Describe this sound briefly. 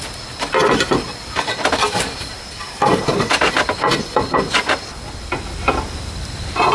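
Clay roof tiles clinking and clacking as they are set one by one onto wooden roof battens and against each other: irregular sharp knocks, each with a short ringing tail.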